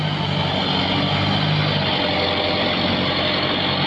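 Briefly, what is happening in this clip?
Kubota tractor's diesel engine running steadily under load, pulling a fully loaded soil trolley.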